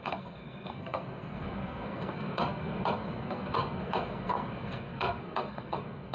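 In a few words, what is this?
bowl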